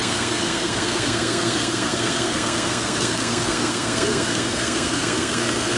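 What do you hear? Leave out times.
Steady rushing, water-like background noise with a low hum underneath, unbroken and even, with no distinct splashes or knocks.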